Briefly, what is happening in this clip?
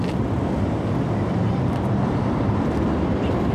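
Steady low engine rumble of road traffic with general outdoor background noise; a few faint clicks.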